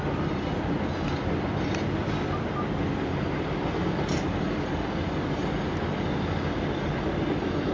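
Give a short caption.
Heavy diesel construction machinery running steadily in a foundation pit, among it a Caterpillar 950H wheel loader moving dirt. The rumble is dense and even, with a few sharp knocks from metal and rock.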